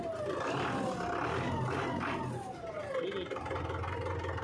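Belarus 520 tractor's diesel engine running and being revved several times, its pitch falling away after each rev. It has a completely clean sound.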